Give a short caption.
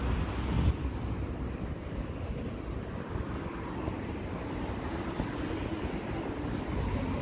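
Steady city road traffic, cars driving past.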